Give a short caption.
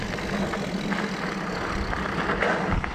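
Mountain bike riding on dirt singletrack: tyres rolling over the dirt and the bike rattling over bumps, with a steady low rumble and scattered clicks and knocks.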